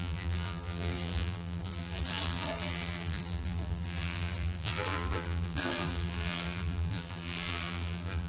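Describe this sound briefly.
Scattered small clicks, taps and knocks of plastic and metal projector parts being handled and worked with a screwdriver, a few sharper knocks among them, over a steady low hum.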